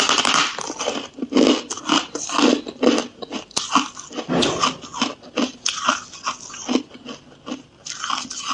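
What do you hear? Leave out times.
Hard frost-coated ice bitten and chewed, giving many sharp, rapid crunches in runs with short quieter gaps.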